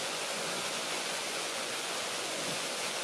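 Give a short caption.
Steady rushing of water in the polar bear pool: an even hiss with no distinct knocks or splashes.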